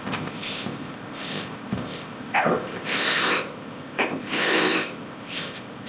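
Japanese hand plane (kanna) shaving the face of a solid single-slab wooden tabletop, in a series of separate scraping strokes roughly one or two a second, a few of them longer.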